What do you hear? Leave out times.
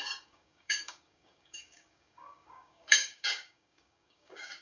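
Close-up eating sounds of a person chewing chicken curry: about a dozen irregular short, sharp smacks and clicks.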